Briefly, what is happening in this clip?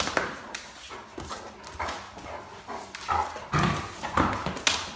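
Great Dane puppy romping on a hard tile floor, her paws and claws clattering and thumping in quick irregular steps, with short grumbling woofs.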